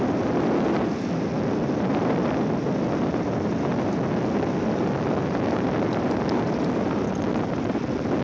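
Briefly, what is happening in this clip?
Loud, steady wind buffeting a phone's microphone on an open beach, over the wash of ocean surf.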